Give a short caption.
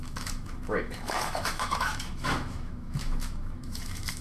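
Foil hockey-card pack wrappers being torn open and crumpled by hand: irregular crinkling and short ripping sounds.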